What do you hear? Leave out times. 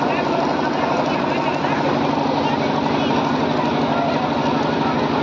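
A steady, loud motor drone with a fast even pulse and a low hum runs under indistinct voices.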